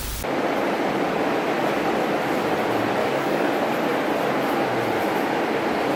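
Steady rushing background noise with no rhythm or pitch, starting abruptly just under half a second in and holding at one level.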